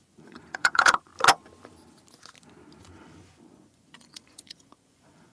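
A raw egg cracked open: a few loud, sharp cracks of the shell about a second in, then quieter shell handling as the yolk is separated out, with a few small clicks near the end.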